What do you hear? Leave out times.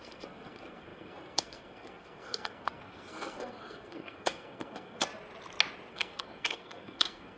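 Close-miked eating sounds of a person eating chicken wings: chewing with irregular sharp clicks and lip smacks, about a dozen.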